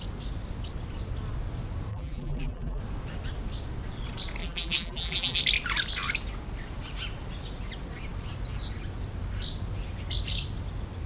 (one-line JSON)
{"title": "Rte de Rocheret, Saint-Offenge, France - nid d'hirondelles", "date": "2020-07-20 17:30:00", "description": "Près d'un nid d'hirondelles sous un toit, c'est la campagne, passage d'un engin agricole.", "latitude": "45.75", "longitude": "6.01", "altitude": "580", "timezone": "Europe/Paris"}